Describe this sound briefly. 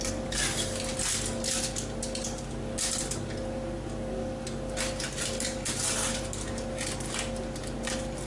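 Scattered light scrapes and clicks of a plastic spatula spreading whipped-cream frosting over a layered sponge cake on a foil-lined board.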